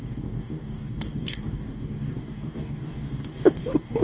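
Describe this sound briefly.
Tabby cat purring, a steady low rumble.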